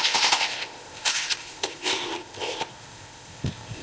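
Plastic bottle of copper patina solution being shaken, with quick clicks and rattles, then its cap twisted off with a few short, faint scratchy scrapes.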